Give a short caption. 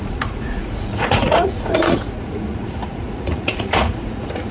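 Light plastic clicks and knocks, scattered and irregular, from a toy plastic fork being pushed into the clips of a plastic toy kitchen case.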